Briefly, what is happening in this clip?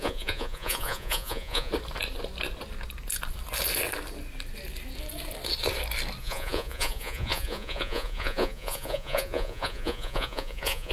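Close-up biting and chewing of sauce-glazed fried chicken drumsticks: crisp crunches and crackles from the coating, with wet mouth and chewing sounds.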